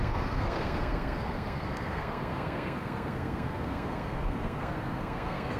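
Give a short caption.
Airbus A220 airliner's turbofan engines running as it rolls along the runway.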